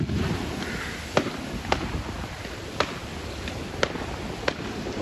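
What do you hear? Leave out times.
Aerial firework shells bursting at a distance: repeated booms and crackling pops.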